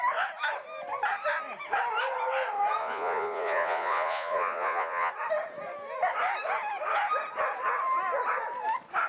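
A yard of huskies screaming together: many dogs' high, wavering cries overlapping in one unbroken din.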